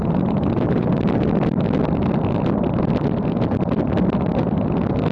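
Wind buffeting the microphone of a bike-mounted action camera descending at about 30 mph: a steady rush of noise with constant rapid crackling.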